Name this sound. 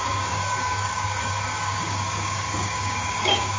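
air hose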